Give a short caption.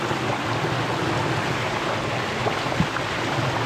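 Mountain stream water rushing over rocks in a steady, even wash.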